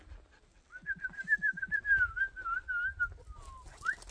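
Whistling: a long warbling note, followed by a short falling whistle and a quick upward whistle.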